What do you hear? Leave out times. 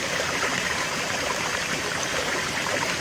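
Small rocky stream: water spilling over a low cascade between boulders into a shallow pool. It makes a steady, even rush of splashing and trickling with no pauses.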